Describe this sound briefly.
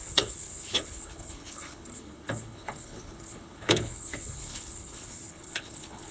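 Metal clinks and knocks of a rear disc-brake caliper and pads being handled and fitted back over the rotor.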